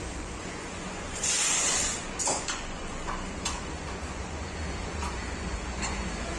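A metal hex key turning a bolt in a monitor arm's joint to tighten it. A short scraping rush comes about a second in, then scattered light metallic clicks and taps as the key is worked and repositioned, over a steady low background hum.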